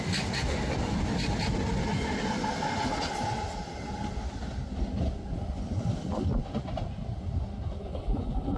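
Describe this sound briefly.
Electric multiple-unit passenger train passing close, with a steady rumble and its wheels clattering over the rail joints in repeated clicks.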